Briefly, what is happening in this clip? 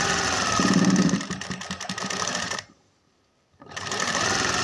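Sewing machine stitching fabric in short runs.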